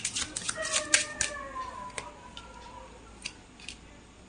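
Tarot cards being shuffled and handled: a quick run of sharp clicks and snaps in the first second and a half, then a few scattered taps.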